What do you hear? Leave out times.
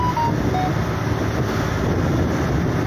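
Tractor's diesel engine running steadily while driving, a constant low drone heard from inside the cab, with road and wind noise.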